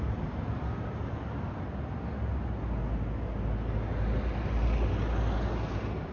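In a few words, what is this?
outdoor ambience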